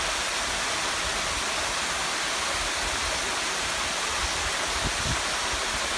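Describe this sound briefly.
Waterfall pouring steadily: an even, unbroken rushing of falling water, with a few brief low bumps.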